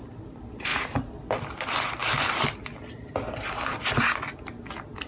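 Brown kraft packing paper rustling and crinkling in several bursts as paper-wrapped packages are handled and pulled from a cardboard shipping box, with a few light knocks.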